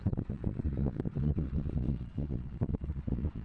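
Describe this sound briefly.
Wind buffeting the phone's microphone: a low rumble that rises and falls with the gusts.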